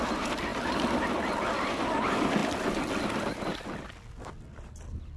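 Hosim X08 brushless 4x4 RC truck driving over rough ground, its motor, drivetrain and tyres making a loud, rough noise that drops away about four seconds in, followed by a few light clicks.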